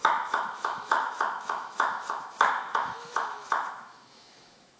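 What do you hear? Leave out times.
Chef's knife dicing a red onion on a wooden cutting board.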